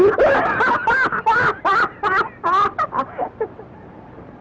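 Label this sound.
laughter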